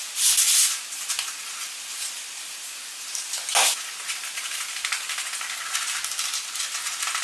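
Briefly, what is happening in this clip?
Small handling noises during a veneer glue-up.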